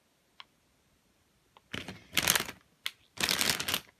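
A clear plastic bag around a model kit's parts runner crinkling and rustling as it is handled, in two loud bursts in the second half. A couple of faint clicks come before them.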